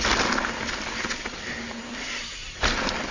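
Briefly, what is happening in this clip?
Mountain bike riding along a dirt trail: tyres rolling over dirt and roots with knocks and rattles from the bike, over a steady low rumble of air rushing past the microphone.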